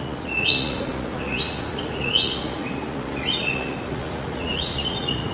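Dry-erase marker squeaking on a whiteboard while words are written, a series of short high squeaks, about one or two a second, one per pen stroke.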